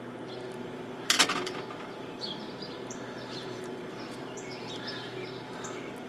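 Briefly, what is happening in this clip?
Birds chirping repeatedly in the background.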